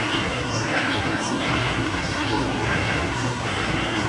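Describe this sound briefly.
Outdoor riverside ambience.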